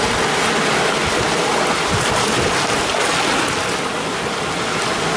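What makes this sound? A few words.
ocean waves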